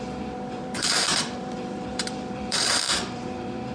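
MIG welder laying two short tack welds on the steel quarter panel and rocker seam, each a crackling burst of about half a second, one about a second in and one near three seconds in.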